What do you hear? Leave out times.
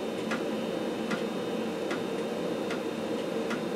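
Floppy disk drive working through a disk copy.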